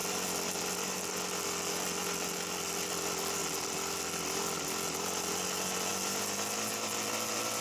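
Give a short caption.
Single-cylinder four-stroke dirt bike engine running.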